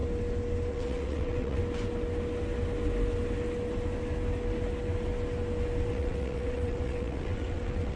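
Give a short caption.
Combine harvester running steadily while cutting soybeans, heard from inside the cab: a constant low engine and threshing drone with a steady whine over it.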